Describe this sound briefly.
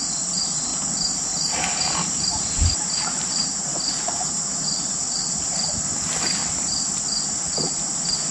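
Insects chirping in the grass.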